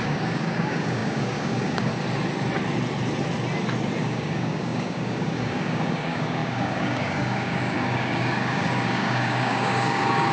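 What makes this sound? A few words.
generator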